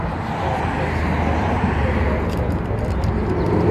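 Steady low vehicle rumble, with a few faint ticks about two and a half seconds in.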